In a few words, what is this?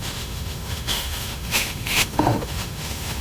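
plastic bag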